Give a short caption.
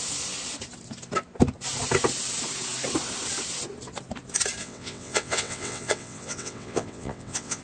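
Kitchen tap running into the sink during hand dishwashing, shut off and turned back on several times, with frequent clinks and knocks of cutlery, dishes and a pan.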